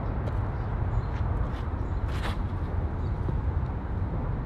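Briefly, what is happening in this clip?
Steady outdoor background noise, mostly a low rumble.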